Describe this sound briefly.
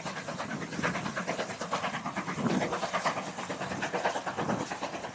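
Steam locomotive 70000 Britannia, a BR Standard Class 7 Pacific, running past with a train, growing louder as it nears.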